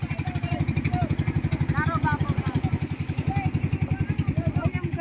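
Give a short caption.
Engine of a motorized outrigger boat (bangka) running under way with a rapid, even chugging, with people's voices over it.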